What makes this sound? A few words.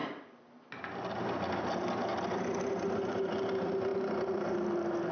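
drill press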